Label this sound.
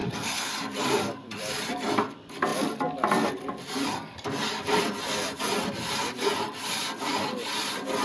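grill brush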